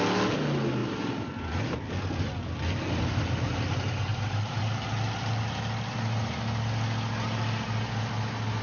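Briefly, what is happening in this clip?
Big mud truck engines revving hard under load during a truck tug-of-war.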